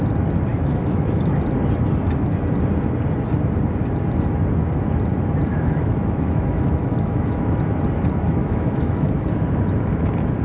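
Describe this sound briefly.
Steady cabin noise inside the Shanghai Maglev train running at about 300 km/h: a loud, even rumble with faint steady tones above it.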